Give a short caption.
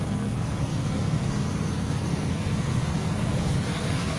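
A coach's diesel engine running steadily, heard from inside the cabin over the hiss of tyres on a wet road.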